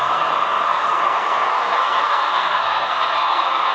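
Model train rolling past on layout track: a steady rattling running noise.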